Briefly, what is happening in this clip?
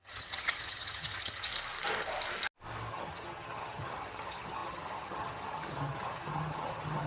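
Okra sizzling as it stir-fries in hot oil in a wok.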